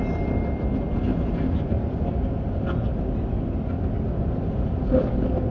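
Steady low rumble of a Dubai Metro train running between stations, heard from inside the carriage.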